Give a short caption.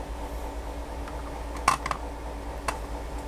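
Runs of rapid scratching strokes from a small tool worked across the solder balls of a reballed phone CPU chip, over a steady hum, with a few sharp clicks in between.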